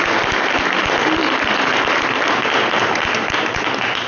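Audience applauding, a dense patter of many hands clapping, which cuts off abruptly near the end.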